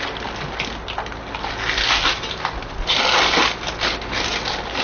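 Clear plastic packaging bag crinkling as a stainless steel strainer part is pulled out of it, in a few short bursts of rustling, the longest about three seconds in.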